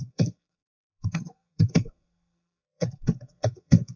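Computer keyboard being typed on: a few separate keystrokes early on, then a quick flurry of keystrokes about three seconds in.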